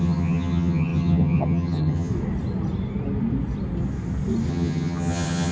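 Birds chirping over a steady low rumble, with the electric suburban train moving off. About five seconds in, a louder rushing train noise sets in.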